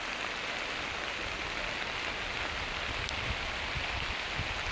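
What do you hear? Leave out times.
Steady thunderstorm rain falling.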